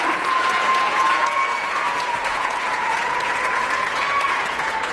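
Audience applause: dense, steady clapping from a full hall, with a few voices calling out over it.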